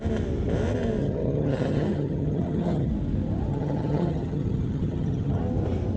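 Many motorcycle engines running together, a dense steady rumble with several engines revving so that pitches rise and fall over it.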